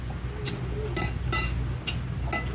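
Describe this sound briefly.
Cutlery clinking and scraping against a ceramic plate while eating rice: about a dozen sharp clinks, some ringing briefly, in two clusters.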